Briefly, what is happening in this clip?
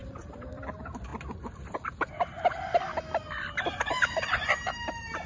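Chickens clucking.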